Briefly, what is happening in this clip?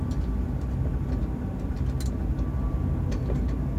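Light, irregular clicks and taps from hands handling the metal camera bracket and tilt arm of a DIY pan-and-tilt head, over a steady low hum.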